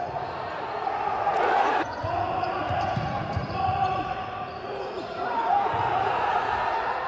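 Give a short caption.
Live sound of an indoor basketball game in a large, echoing hall: the ball bouncing on the court, with short squeaks and people's voices shouting over it.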